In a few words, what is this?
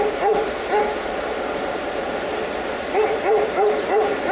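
dog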